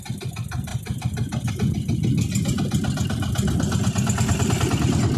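Outrigger motorboat (bangka) engine running steadily under way, a rapid, even chug of firing beats. A hiss comes up over it about two and a half seconds in.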